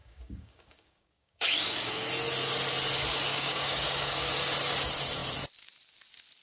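Angle grinder switched on: its motor spins up with a rising whine, then runs at a steady high speed before cutting off suddenly, leaving a fainter steady high whine. A few faint knocks from handling come before it.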